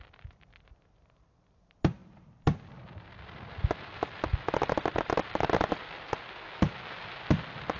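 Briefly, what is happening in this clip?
Aerial fireworks crackling densely as crackle stars burst, with repeated clusters of sharp pops and bangs.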